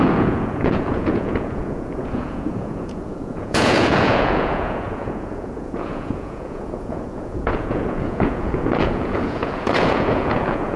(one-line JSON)
{"title": "Bulharská street, Brno town, Czech Republic - New Years fireworks in Brno", "date": "2014-01-01 00:10:00", "description": "Binaural recording of a festive event on a street. Soundman OKM II Classic microphones.\nListen using decent headphones.", "latitude": "49.23", "longitude": "16.59", "altitude": "239", "timezone": "Europe/Prague"}